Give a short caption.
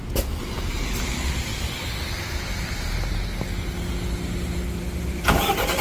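City transit bus engines and road traffic.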